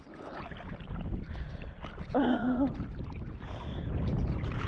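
Shallow sea water sloshing and splashing around a wading angler and landing net, with wind on the microphone. A short voiced exclamation comes about halfway through.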